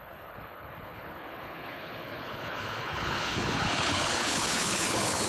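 Airplane flying low overhead: its engine noise swells steadily, is loudest for the last two seconds or so, and starts to fade right at the end.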